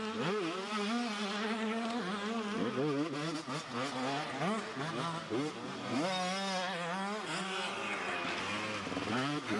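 Small motocross dirt bikes riding through a tight corner one after another, the engines revving up and easing off several times as the throttle is fed through the turn.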